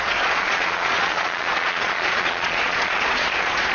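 Audience applauding in a hall, holding steady and then tapering off near the end.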